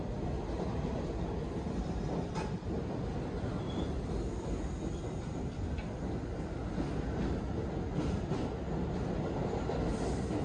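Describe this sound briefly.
New York City subway train running along the tracks: a steady loud rumble of steel wheels on rail with sharp clacks over the rail joints.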